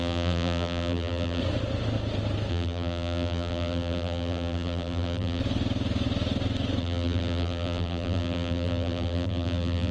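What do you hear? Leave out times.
ATV engine running steadily under way, its pitch stepping up and down a few times as the throttle changes.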